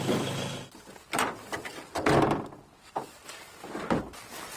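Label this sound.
pickup truck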